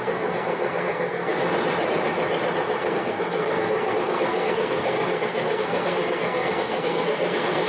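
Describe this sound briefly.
Peckett saddle tank steam locomotive working a two-coach train at a distance.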